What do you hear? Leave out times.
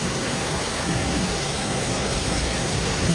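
Water spraying from a pressure-washer wand onto a pickup truck's paint in a final rinse with deionized water. A steady motor hum runs under the hiss, which surges unevenly as the spray moves over the panels.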